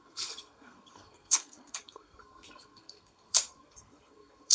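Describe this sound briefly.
Close-miked chewing and mouth smacking of rice and chicken eaten by hand, with many short sharp clicks scattered irregularly, over a faint steady hum.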